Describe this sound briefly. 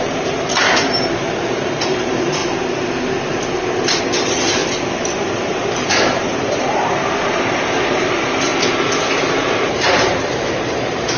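1987 KONE SSP relay elevator controller.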